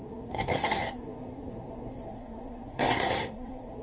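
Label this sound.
welder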